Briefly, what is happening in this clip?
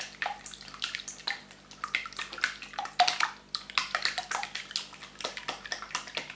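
Silicone spatula beating a liquid egg-and-cream batter in a glass bowl: steady sloshing of the liquid with many quick, irregular clicks.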